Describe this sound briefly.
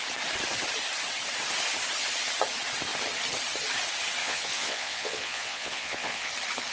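Chicken livers stir-frying in a hot oiled metal wok.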